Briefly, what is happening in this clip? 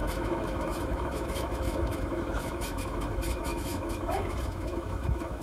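1979 Envirofan heavy-duty Gold Line industrial ceiling fan spinning up, a faint motor hum that gradually fades, with light irregular ticking.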